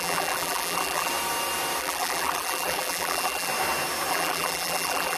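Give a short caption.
Electric stand mixer motor creaming butter with granulated and brown sugar.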